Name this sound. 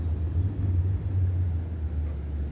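bus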